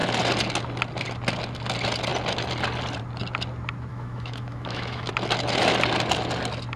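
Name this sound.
toy train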